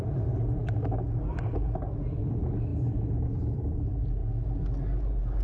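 Steady wind rush over a bicycle-mounted action camera's microphone with rolling road and tyre noise as the bike coasts, broken by a few sharp clicks.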